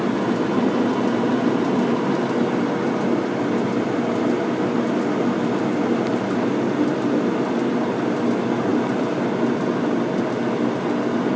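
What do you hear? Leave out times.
American Pacemaker engine lathe running steadily with its lead screw engaged, the carriage travelling under power feed: an even mechanical hum of spindle and gearing with a few faint steady tones.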